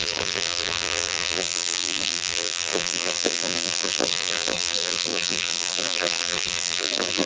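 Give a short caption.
Hot oil sizzling in a metal wok as chopped garlic fries in it, stirred with a metal ladle that scrapes and clicks against the pan.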